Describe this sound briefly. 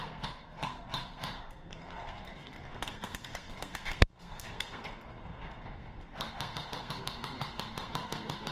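Airsoft guns firing indoors, shot after shot in irregular clicks.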